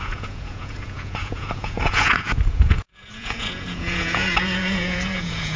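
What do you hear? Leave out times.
Several sharp knocks and scrapes.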